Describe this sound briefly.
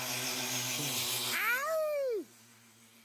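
Street traffic.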